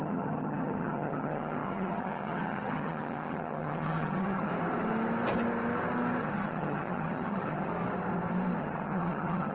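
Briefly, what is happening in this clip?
Banger racing car's engine heard from inside the car under racing, revving up and falling back again and again as it accelerates and slows, with other cars' engines running close around it.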